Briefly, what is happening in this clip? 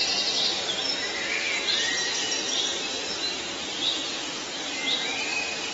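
Birds calling in a forest ambience.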